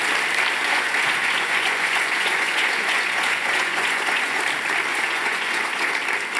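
A large seated audience applauding steadily, a dense patter of many hands clapping that begins to die away near the end.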